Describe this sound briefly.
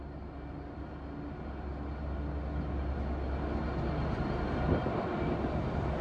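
Diesel freight locomotive approaching and passing close by.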